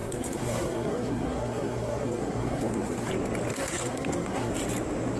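Steady low background hum, with a few brief crackles about three and a half seconds in.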